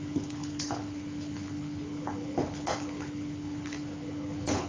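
Metal ladle clinking against a pan and a steel bowl as sambar is ladled out: a few light clinks, the loudest near the end, over a steady low hum.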